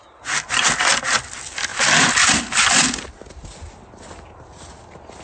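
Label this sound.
footsteps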